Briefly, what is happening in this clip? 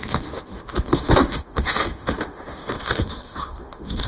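Cellophane shrink-wrap being torn and peeled off a DVD case: crackling, crinkling plastic with small tearing sounds.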